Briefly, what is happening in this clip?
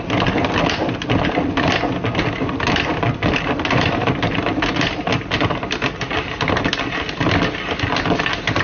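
Hand-cranked rotary drum grater shredding frozen butter: a fast, irregular clicking and rattling as the drum is turned.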